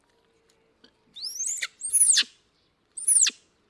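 Baby monkey giving three high-pitched squealing calls, each sweeping up and then dropping in pitch, the last two the loudest.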